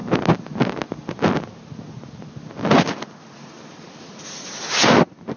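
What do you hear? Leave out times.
Irregular short knocks and clicks.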